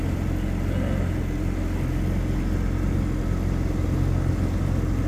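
Boat engines running steadily at slow cruising speed: an even, low engine drone over a steady wash of noise, with a personal watercraft running alongside the boat.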